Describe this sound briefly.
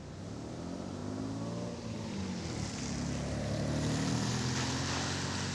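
Car driving on a wet road.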